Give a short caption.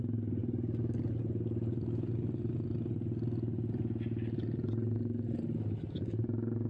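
Honda EX5 underbone motorcycle's single-cylinder four-stroke engine running under load, its note rising and falling with the throttle as it pulls through deep mud.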